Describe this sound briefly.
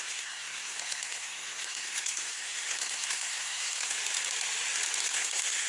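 Model electric train running on viaduct track: a steady rushing hiss with rapid fine clicking from the wheels on the rails.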